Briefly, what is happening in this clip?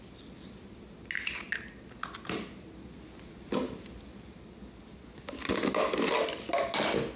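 Hands handling small plastic cosmetic containers, a toy-shaped case and a lip tint bottle: scattered sharp clicks and crinkly rustling.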